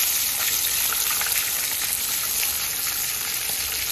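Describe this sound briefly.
Whole tilapia shallow-frying in hot oil in a pan.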